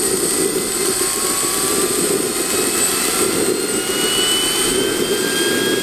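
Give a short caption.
Kingtech K140 G2 model jet turbine starting up. A whine rises as it spins up.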